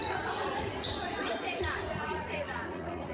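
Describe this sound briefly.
Indoor basketball game in a large gym.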